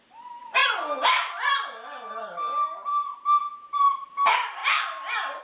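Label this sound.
dog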